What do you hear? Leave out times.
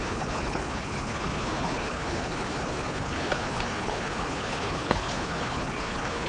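Steady rush of a small, shallow river's flowing water, with a few faint clicks.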